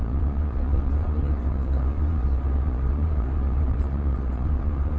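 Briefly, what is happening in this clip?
Steady low engine and road-noise rumble heard inside a bus cruising at speed on a motorway.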